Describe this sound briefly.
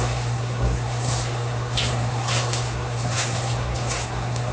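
Close eating sounds from biting and chewing soft boiled lesser yam: wet chewing with many short mouth clicks and lip smacks, over a steady low hum.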